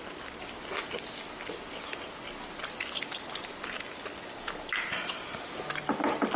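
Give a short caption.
Close-miked eating: sparse wet mouth clicks and smacks of chewing and biting shrimp and mushrooms. A few louder sounds stand out.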